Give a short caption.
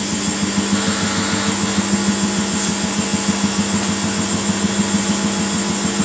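Samsung WF80 front-loading washing machine running mid-cycle, its drum spinning with a steady motor hum and whine.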